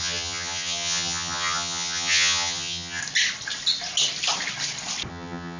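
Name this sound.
shower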